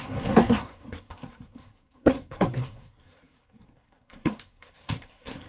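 Handling sounds: plastic stretch wrap crinkling as it is pulled and wound around a wooden box, with a few short knocks and clicks against the wood.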